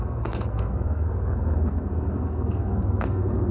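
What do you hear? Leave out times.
Close-miked eating.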